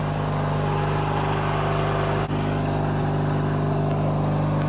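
Riding lawn mower engines running steadily at a constant speed, without revving.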